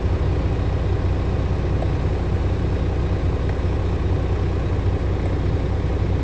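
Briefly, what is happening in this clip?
Scania R450 truck's 13-litre inline-six diesel idling steadily, heard from inside the cab. A low, even hum with no change in engine speed.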